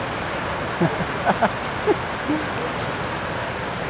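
Steady rush of a boulder-strewn river, water running over rocks as an even hiss. A few brief voice sounds come about a second in.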